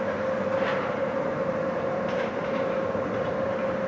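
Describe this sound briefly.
Steady mechanical hum of an indoor ice rink.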